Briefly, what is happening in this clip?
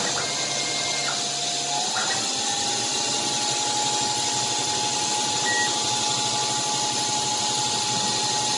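CNC-converted Grizzly G0602 metal lathe running and turning a pulley: a steady machine whine over cutting noise.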